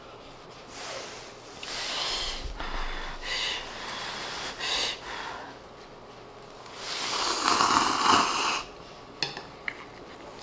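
A person slurping instant cup-ramen noodles in a few short noisy sucks, then one longer, louder slurp about seven and a half seconds in.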